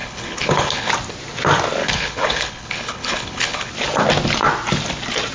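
Spatula stirring chopped salsa vegetables in a stainless steel mixing bowl: irregular scrapes and taps of the spatula against the metal, several in a second.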